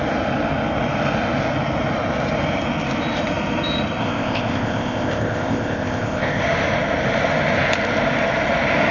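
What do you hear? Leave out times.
Handheld butane canister blowtorch burning with a steady hissing rush as its flame singes the fine down off a plucked duck's skin.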